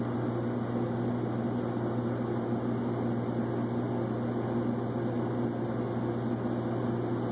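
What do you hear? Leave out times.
Tugboat's diesel engine running steadily under load while towing a barge: a constant low drone with several steady tones that does not change.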